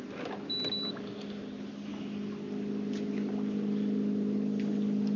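Electric trolling motor on a fishing boat humming steadily, growing louder about two and a half seconds in. Light clicks of handling, and a brief high beep about half a second in.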